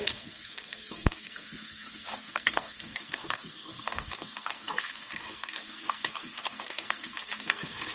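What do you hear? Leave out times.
Turkey bacon frying in hot grease in a skillet: a steady sizzle full of small crackles and pops.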